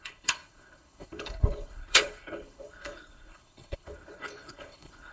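Scattered light clicks and knocks, irregular and a second or so apart, the loudest about two seconds in: tools and loose parts being handled while a loader frame is worked free.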